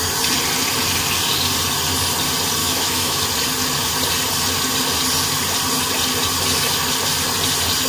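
Bathroom sink tap running in a steady stream into the basin.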